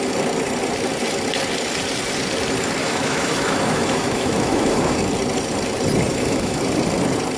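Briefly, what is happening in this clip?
Bicycle riding over an asphalt street, heard through a camera mounted on the bike.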